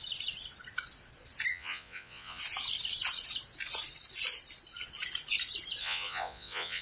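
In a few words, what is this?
bird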